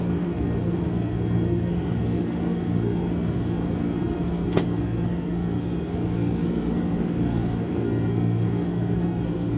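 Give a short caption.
Steady hum inside a KRL Commuter Line electric train carriage.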